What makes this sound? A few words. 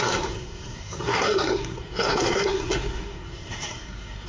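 cylinder valve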